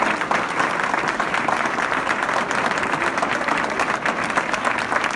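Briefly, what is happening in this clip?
A roomful of people applauding: dense, steady clapping.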